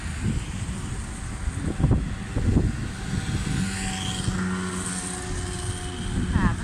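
City street traffic: a steady rumble of passing road vehicles, with an engine hum that swells in the middle. A short stretch of voice comes near the end.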